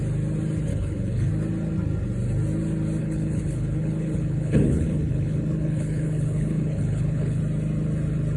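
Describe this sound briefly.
An engine running steadily at an even idle.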